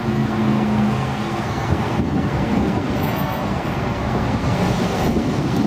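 Steady rush of highway traffic, with the low engine drone of a heavy vehicle passing during the first two seconds or so.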